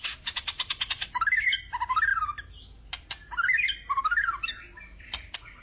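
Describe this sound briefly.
White-rumped shama giving its 'kretekan' call.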